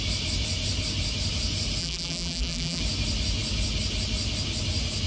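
Diesel engine of an Isuzu city bus idling steadily at a stop, a low even rumble with a steady high hiss over it.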